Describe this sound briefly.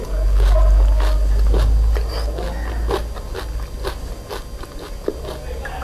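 Close-miked crunching and chewing of a pani puri, its crisp hollow shell cracking and squishing with the spiced water in the mouth.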